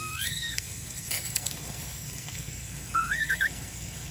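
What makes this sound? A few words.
monkey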